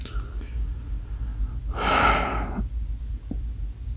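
A man's faint sigh, one long breathy exhale about two seconds in, a sign of his annoyance. A low steady hum lies underneath.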